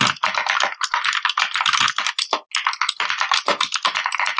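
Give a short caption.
Computer keyboard typing.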